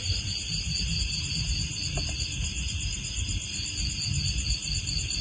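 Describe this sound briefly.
Night insects trilling steadily in a high, fast-pulsing chorus, with a few faint clicks.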